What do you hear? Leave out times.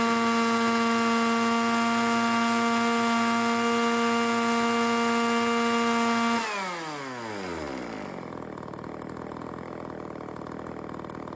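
Shindaiwa E300 32cc two-stroke chainsaw starting up.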